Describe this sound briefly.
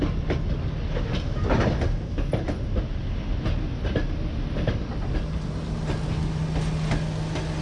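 Long-distance passenger coaches rolling slowly past on arrival, their wheels clicking over the rail joints over a low rumble.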